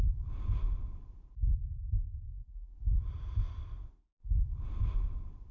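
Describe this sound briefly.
Slow, deep breathing.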